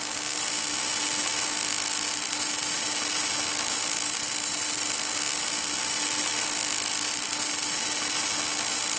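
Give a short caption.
Welding arc of an HK-11W automatic pipe welding tractor burning steadily along a pipe joint: an even, unbroken hiss with a constant hum underneath.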